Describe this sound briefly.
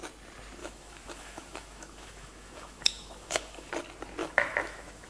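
Close-miked crunching and chewing of raw green vegetables.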